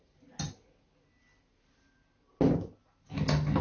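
Utensils handled over a wire-mesh sieve and bowl: a short tap about half a second in, then a louder knock about two and a half seconds in.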